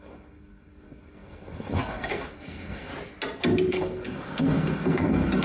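Spanner and steel fittings clicking and clinking as the bottom bolt of the Unimog's front coil spring is undone, starting about one and a half seconds in as a run of sharp knocks, some of them briefly ringing.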